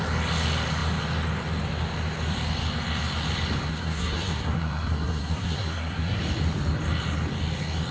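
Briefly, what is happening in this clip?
Case IH Magnum 335 tractor's engine running steadily under load, pulling a Vaderstad Spirit seed drill through the soil.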